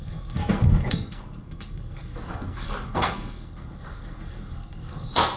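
Rustling and light metallic clinks of a braided steel dishwasher water line and its metal fitting being handled and screwed together by hand, with a louder thump about a second in.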